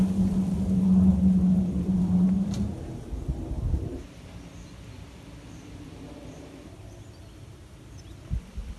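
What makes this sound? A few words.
footsteps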